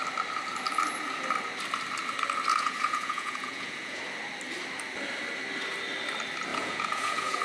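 Lemon juice trickling in a thin stream from a small steel cup onto raw chicken pieces in a steel bowl. The pour eases off in the middle and then runs again near the end.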